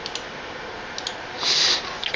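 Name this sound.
mouse click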